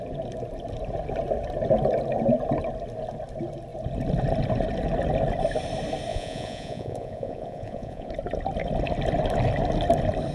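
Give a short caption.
Scuba regulator breathing heard underwater through a GoPro's housing.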